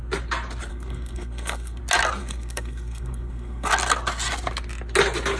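Plastic lure packaging crinkling and clicking as a hollow-body frog lure is worked out of it by hand: irregular sharp clicks and crackles, the loudest about one and a half seconds in.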